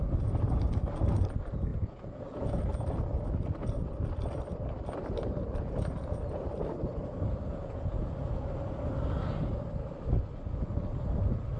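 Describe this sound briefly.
Wind noise and tyre rumble from a KTM Duke 200 coasting downhill in neutral with its engine switched off, so no engine is heard.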